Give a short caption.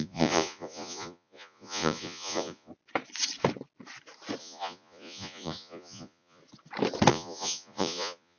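Packing tape being torn off a cardboard card case and the cardboard box and flaps being handled: irregular crackling, tearing and scraping in bursts, with a couple of short pauses.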